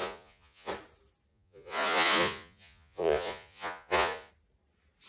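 Steel plastering knives and a stainless mixing plate being handled: a run of short scrapes and metal knocks, with one longer scrape about two seconds in and a sharp clack a little after three seconds.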